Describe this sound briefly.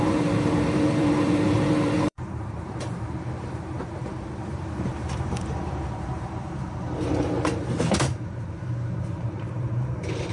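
Philips Twin TurboStar air fryer's fan running with a steady hum and a clear tone.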